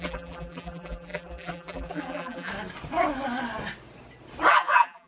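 A run of quick slaps and pats on bedding, then a poodle whining, and two sharp barks close together near the end.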